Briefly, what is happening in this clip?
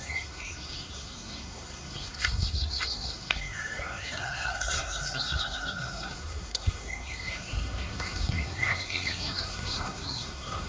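Several small birds chirping and trilling over and over.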